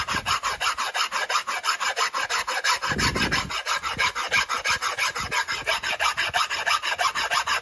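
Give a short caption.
Hand file scraping along a wooden axe handle, shaping it down in rapid, even strokes.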